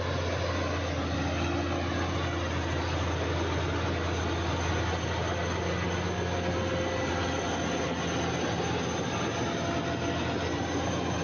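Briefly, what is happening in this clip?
Caterpillar D6R XL crawler bulldozer's diesel engine running steadily under load.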